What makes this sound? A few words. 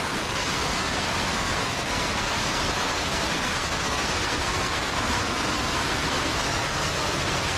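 waterfall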